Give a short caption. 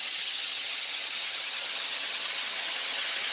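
Steam locomotive venting steam.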